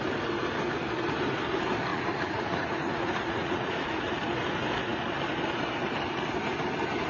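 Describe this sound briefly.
ENZOO electric burr coffee grinder switched on and running steadily, its motor driving the burrs through a hopper of coffee beans. The sound starts at once and holds an even level throughout.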